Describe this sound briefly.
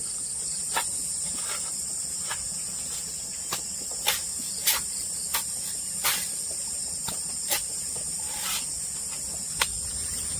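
Steady high-pitched chorus of crickets and other insects.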